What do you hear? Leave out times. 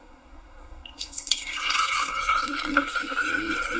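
Liquid poured from a bowl into a glass bottle: a steady pour whose ringing tone rises in pitch as the bottle fills.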